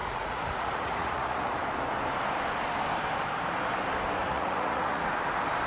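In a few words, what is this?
ambience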